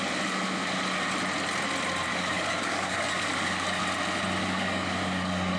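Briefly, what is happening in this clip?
Kubota DC70 combine harvester's diesel engine running steadily under load as it cuts and threshes rice.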